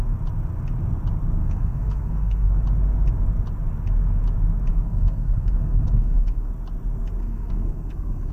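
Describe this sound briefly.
2022 VW Golf R's turbocharged four-cylinder engine and road noise on the move, a steady low rumble.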